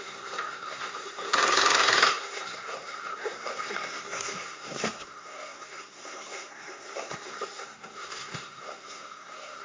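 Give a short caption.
Small electric motor of a battery-powered cat toy whirring steadily under its round fabric cover, with scattered light clicks and rustles.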